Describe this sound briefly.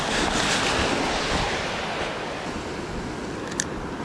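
Surf washing up on a sandy beach.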